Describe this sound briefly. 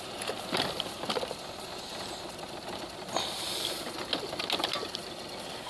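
Scattered sharp clicks and knocks from a baitcasting rod and reel being worked while a hooked fish is played.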